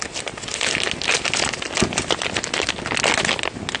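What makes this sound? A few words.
plastic bag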